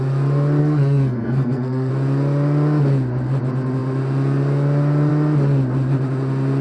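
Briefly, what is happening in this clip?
Rally car engine heard from inside the cockpit while driving hard.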